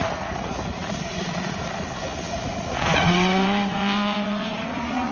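Two drag-racing cars, a turbocharged Chevrolet Spark and a Honda CRX with a B20 two-litre four-cylinder, revving at the start line, then launching about halfway through. Their engine note climbs steadily in pitch as they pull away down the strip.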